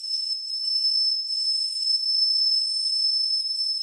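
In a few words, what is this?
CNC router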